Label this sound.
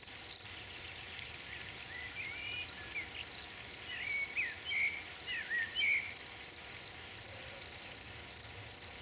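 cricket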